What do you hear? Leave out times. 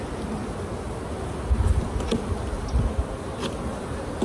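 Honeybees buzzing around an open hive.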